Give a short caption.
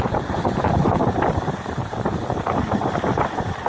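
Waves breaking and washing over a rocky shore into a rock pool, with gusty wind buffeting the microphone in uneven swells.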